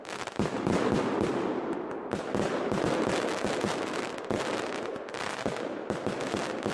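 Firework battery firing, its shots bursting low overhead in a rapid run of sharp bangs and crackle, several a second, with a lull just before the end. The shooter takes it for a faulty product whose effects burst far too low.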